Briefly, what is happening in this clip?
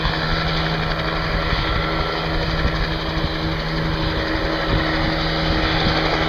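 Small helicopter flying with its engine and rotor running steadily: a constant engine hum over a low rumble.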